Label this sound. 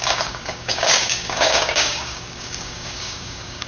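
tapping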